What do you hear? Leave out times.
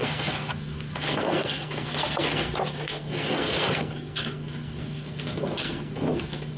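Stiff brown paper being handled, creased and pressed against a car firewall to shape a paper template, giving irregular rustles, crinkles and sharp clicks over a steady low hum.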